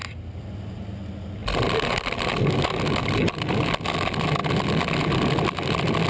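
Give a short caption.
Longboard wheels rolling fast down an asphalt street, picked up by a camera mounted on the board's nose.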